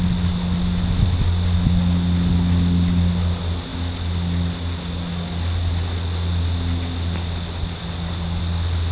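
Crickets chirping in a steady high trill, over a steady low hum.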